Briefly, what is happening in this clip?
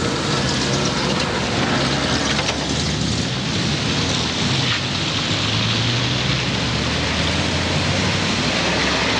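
Road traffic: cars and a van driving past on a wet cobbled street, a steady mix of engine and tyre noise.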